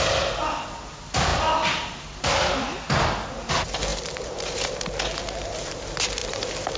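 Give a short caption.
Whip lashes.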